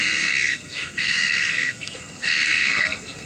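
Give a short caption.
A flock of gulls calling: harsh, loud cries in irregular bursts over scattered shorter calls.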